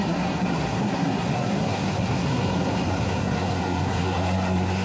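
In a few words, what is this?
combine harvester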